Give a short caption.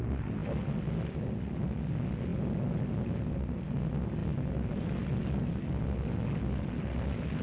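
Supermarine Walrus amphibian's Bristol Pegasus radial engine running steadily at an even level.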